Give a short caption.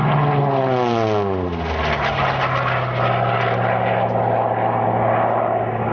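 Two low, fast fly-bys of Unlimited-class piston-engine propeller racing aircraft. The engine note swells loud and drops steeply in pitch as each one passes.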